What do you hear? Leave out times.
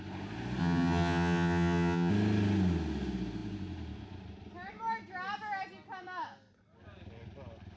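Land Rover Defender 90's engine labouring and revving as it crawls through a deep rut.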